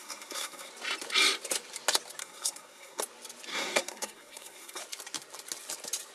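Scattered light clicks and soft rustling scuffs, three of them louder, over a faint steady hum.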